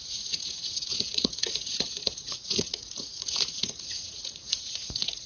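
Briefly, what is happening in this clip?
Dry sandy cement lumps crunching and crumbling in the hands, grains pattering into a basin of water with a steady fine hiss and many small crackles.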